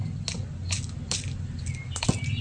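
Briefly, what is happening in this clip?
Firewood crackling in a wood-fired hearth under a cooking pot: scattered sharp pops and snaps over a low steady rumble.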